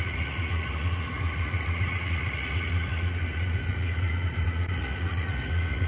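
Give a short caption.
Diesel locomotive sound running steadily: a low rumble under several slowly drifting higher tones.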